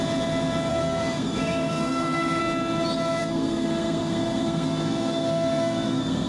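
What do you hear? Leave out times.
MultiCam CNC router spindle cutting a wooden sheet, a loud steady whine of several pitched tones over a continuous rush.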